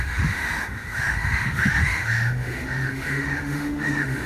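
A flock of crows cawing over and over, many calls overlapping. A low steady hum comes in about halfway through.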